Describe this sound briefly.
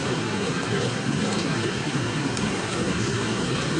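Steady low hum and hiss, like a fan or appliance running.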